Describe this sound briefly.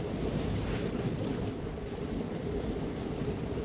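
Indian Railways express train running on the track, heard from on board.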